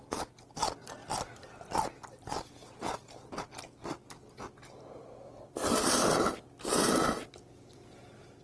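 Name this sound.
eating noodles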